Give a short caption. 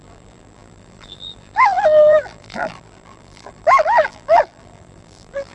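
German Shepherd giving short, excited yipping barks as it paws at a stick.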